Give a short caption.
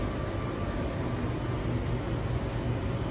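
Singapore MRT North East Line train running through a tunnel, heard from inside the carriage: a steady rumble and low hum.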